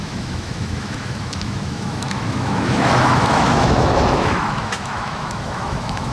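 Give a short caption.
Thunderstorm: scattered raindrops tapping over a low rumble.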